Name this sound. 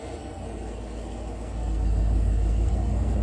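car engine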